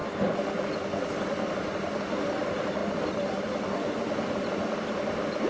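Steady engine and road noise from a moving lorry, heard from inside the cab, with a brief rising tone near the end.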